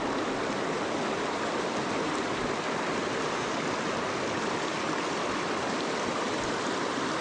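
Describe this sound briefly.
Mountain stream water rushing over rocks in a steady hiss.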